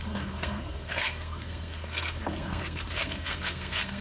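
Large kitchen knife cutting and scraping the tough husk off fresh bamboo shoots: a few short rasping strokes at uneven intervals, over a steady low hum.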